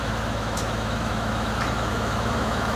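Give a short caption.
Diesel engines of Peterbilt heavy rotator wreckers running with a steady low hum.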